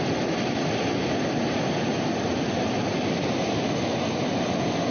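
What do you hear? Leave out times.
Steady rushing of a high-pressure water jet spraying from an open dam outlet gate.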